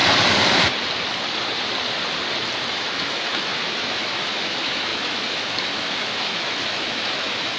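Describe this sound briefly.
Stream water rushing over boulders in small cascades, a steady rushing noise.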